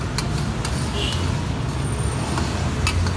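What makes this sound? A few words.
road traffic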